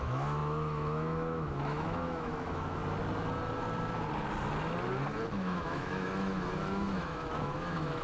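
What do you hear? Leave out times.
Ski-Doo MXZ 600 E-TEC snowmobile's two-stroke twin engine running under way, heard from the rider's seat.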